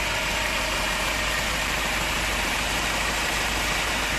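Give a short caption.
Hyundai Porter II truck's engine idling steadily, first muffled from inside the cab.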